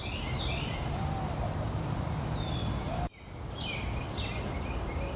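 Small birds chirping in short, falling calls over a steady low background rumble, with a sudden break a little over halfway where the sound cuts out and returns.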